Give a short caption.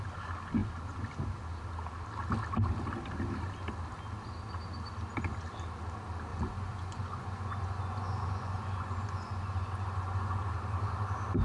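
Kayak paddling: the paddle blades dip and splash, and water drips steadily, with a few sharp knocks scattered through.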